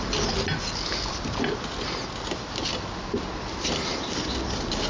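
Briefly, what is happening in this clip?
Metal clinks and knocks as a Honda roller mower's steel rear roller and its cast side bracket are handled and fitted together.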